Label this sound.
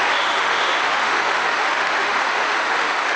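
applause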